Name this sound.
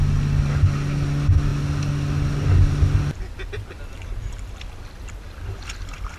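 boat engine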